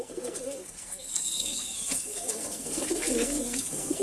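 Domestic pigeons cooing together in a loft, a steady overlapping rolling coo that dips briefly about a second in and then picks up again.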